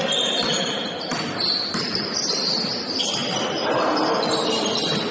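Basketball game on a gym court: sneakers squeak in short, high chirps over and over, with a ball bouncing.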